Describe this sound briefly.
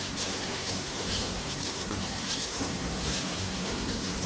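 Soft rustling and rubbing of jersey and fleece fabric handled by hand, as a small sewn baby shoe is turned right side out through its turning opening.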